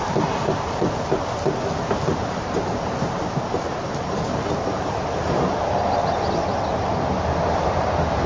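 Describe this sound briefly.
A plastic garden pump sprayer being handled.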